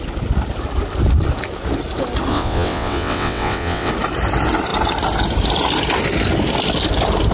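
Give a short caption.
Open-air ambience of a city square on foot, with faint bird calls over a low, uneven background.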